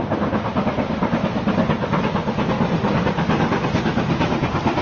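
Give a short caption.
Steam-hauled passenger train approaching and passing, the locomotive working and the coaches' wheels running on the rails.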